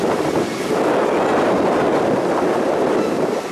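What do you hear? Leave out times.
Wind buffeting the microphone over the rush of sea surf, a loud steady noise that eases briefly a few times.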